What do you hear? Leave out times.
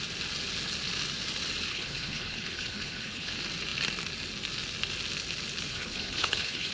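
Fish fillets frying in oil in a skillet, a steady sizzle with a few light clicks scattered through it.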